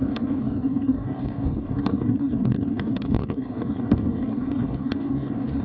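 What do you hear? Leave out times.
Steady rumble of a road bike in motion, tyres on asphalt and wind over the camera's microphone, with scattered sharp clicks and knocks from the bike and mount over the road surface.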